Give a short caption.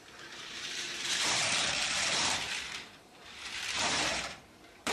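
LEGO train car rolling on plastic LEGO track through a vertical loop: rattling runs of the plastic wheels that swell and fade, several times.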